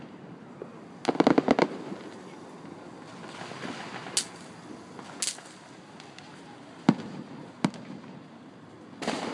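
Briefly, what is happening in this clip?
Aerial firework shells bursting in the distance.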